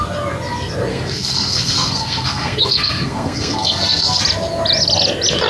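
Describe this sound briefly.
Young chicks peeping: runs of short, high chirps in quick succession, broken by pauses.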